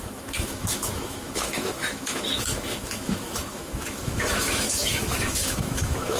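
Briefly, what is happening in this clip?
Close-up eating sounds of panta bhat, watery soaked rice, eaten by hand: a run of small wet clicks and smacks from fingers in the rice-water and the mouth.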